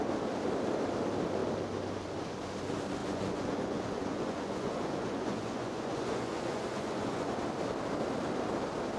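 Steady rush of wind over the microphone of a camera on a motorcycle at road speed, with the motorcycle's engine running faintly beneath it.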